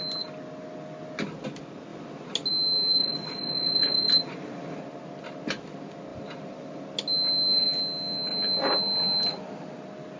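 Multimeter continuity beeper giving a steady high-pitched beep twice, each lasting about two seconds, signalling that a relay's contacts are closed as power to its coil is switched on and off. Light clicks come between and at the start of the beeps.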